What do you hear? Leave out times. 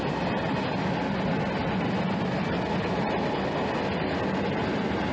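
Mixed freight train's wagons, open gondolas, rolling past close at speed: a steady, loud noise of wheels running on the rails.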